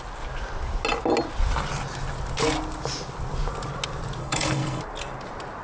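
Several sharp, hard knocks: two close together about a second in, another near three seconds and one more around four and a half seconds.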